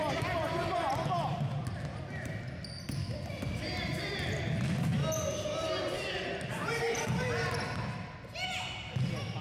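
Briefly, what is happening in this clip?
A youth basketball game in a gym: a basketball bouncing on the hardwood court and players running, under a steady background of spectators' and players' voices, echoing in the large hall.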